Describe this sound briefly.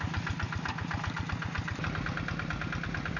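Kubota single-cylinder diesel engine of a Quick two-wheel hand tractor running steadily under ploughing load, an even, fast chug.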